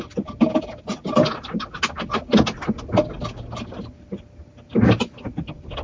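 Handling noise from a submersible pump and its foam floats being turned and repositioned on a floating sumpster's bracket: a string of light knocks, clicks and scrapes, with a longer rub a little after four and a half seconds in.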